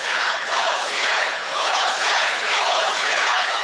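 Large crowd shouting and cheering, rising and falling in waves.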